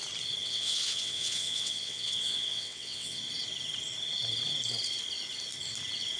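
Night insect chorus of crickets: a steady, high-pitched continuous trill with a faster pulsing chirp just above it.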